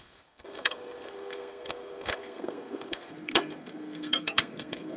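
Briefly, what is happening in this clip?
A string of short metalworking sounds on a rusty steel truck frame.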